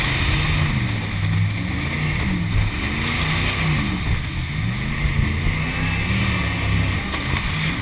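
Jet boat engine running hard, its pitch rising and falling again and again as the throttle is worked, over a steady rush of water and wind.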